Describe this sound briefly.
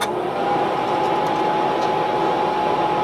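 APC UPS powering up on a 48 V battery bank with no load.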